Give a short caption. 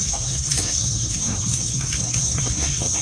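Steady high-pitched insect drone, like crickets, over a low rumble, with a few faint scattered clicks.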